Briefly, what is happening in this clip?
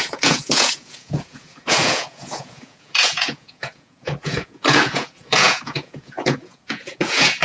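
Hands unwrapping and opening a sealed hockey card box: irregular crinkling, scraping and knocking as the wrapping comes off, the outer box is opened and the black metal tin inside is handled and its lid lifted.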